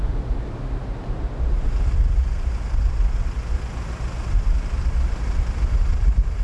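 Low, uneven outdoor rumble, almost all of it deep bass with a faint hiss above, getting somewhat louder about one and a half seconds in.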